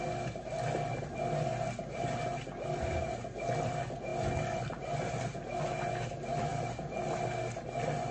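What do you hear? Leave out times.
Electrolux LT12F top-loading washing machine agitating a load of clothes: the motor and mechanical transmission drive the agitator back and forth in a steady, pulsing rhythm.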